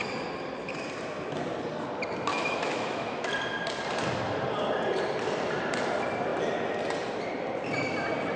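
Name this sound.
badminton racket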